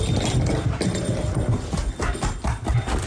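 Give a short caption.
Paws of kittens and a Shiba Inu padding and scuffling on tatami mats and a wooden floor, with irregular soft thumps as the kittens bat a small ball around.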